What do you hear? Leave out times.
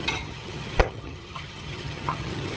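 Fried rice sizzling in a frying pan as it is stirred and scraped with a wooden spatula, with a few sharp clicks.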